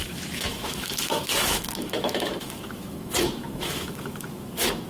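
Fingers squeezing and pressing a creamy, fluffy slime loaded with instant snow, giving sizzly, crackly squishes in several separate squeezes.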